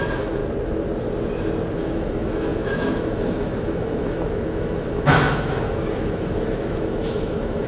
post office Siemianowice closing
(Sony PCM D50)
Siemianowice Śląskie, Poland, 21 May 2019